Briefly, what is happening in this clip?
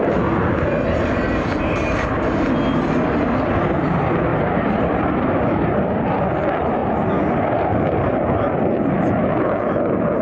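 Turkish Air Force F-16 fighter's F110 turbofan, loud and continuous jet noise as it flies an aerobatic display.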